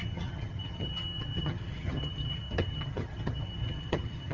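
Inside a UTA FrontRunner commuter train standing at a station: a steady low rumble from the idling train, with a faint high steady tone that comes and goes and a few light knocks.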